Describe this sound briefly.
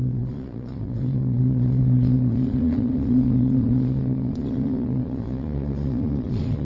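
A steady low hum that slowly swells and fades, with a few faint clicks over it.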